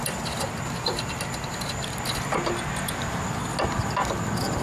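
Small metallic clicks and taps of a 7/64 Allen key working a set screw into an aluminum bushing, about five separate ticks spread over a few seconds.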